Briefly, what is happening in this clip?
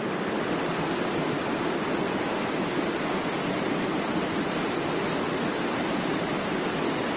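Mountain creek rushing over rocks and small falls close by: a steady, unbroken rush of whitewater.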